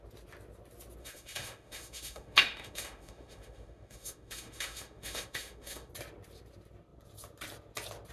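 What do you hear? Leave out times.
Tarot cards being shuffled by hand, overhand, with a run of soft flicks and slaps as the cards are dropped from one hand into the other.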